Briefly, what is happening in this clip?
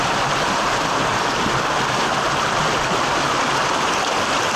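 Shallow rocky brook rushing over stones, a steady water noise that grows gradually louder as the fast riffle under the bridge comes closer.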